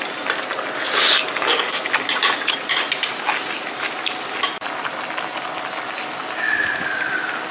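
Chopsticks and a metal spoon clicking and clinking against ceramic dishes: a quick run of light clinks through the first half, then only the steady room hiss.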